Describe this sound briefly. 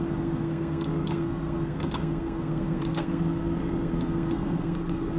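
Irregular clicks from a computer mouse and keyboard, a dozen or more, spaced unevenly, over a steady low electrical hum.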